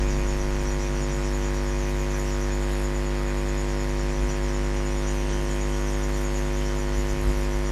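Steady electrical mains hum with a stack of its harmonics, with a faint high pulsing whine above it and two small low bumps about four and a half and seven and a half seconds in.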